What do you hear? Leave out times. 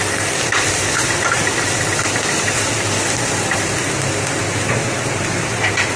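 A spatula stirring and scraping shredded chicken, onion and green chilli in a metal frying pan over a steady frying sizzle.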